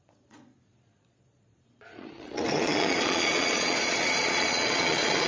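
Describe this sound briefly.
Scattered knocks and clicks of a wooden block being handled and clamped in a lathe's four-jaw chuck with a chuck key.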